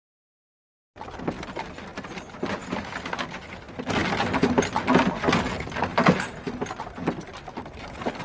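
Silence for about a second, then a horse's hooves clopping irregularly on rocky ground, getting louder about four seconds in.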